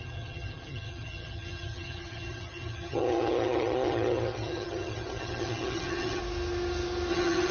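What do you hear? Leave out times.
Diesel freight train approaching, its low rumble growing steadily louder, with a bell ringing steadily through the first part.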